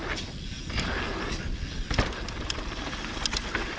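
Mountain bike rolling fast down a dirt trail: a steady rumble of tyres and wind on the mic, with rattling clicks from the bike over bumps and a sharper knock about two seconds in.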